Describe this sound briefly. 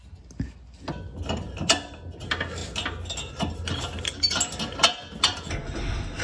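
2005 Toyota Prius's 1.5-litre four-cylinder engine running through a straight pipe with no muffler.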